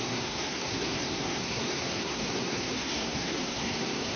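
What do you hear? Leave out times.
Mountain river rushing over rocks in a shallow rapid: a steady, unbroken rush of water.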